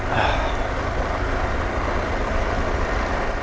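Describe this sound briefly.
KTM 390 Adventure's single-cylinder engine running steadily as the motorcycle is ridden along a muddy off-road trail, with a couple of brief sharper noises over it.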